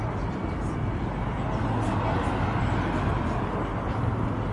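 City street ambience: steady traffic noise with a low hum, swelling a little near the middle, as a vehicle passes.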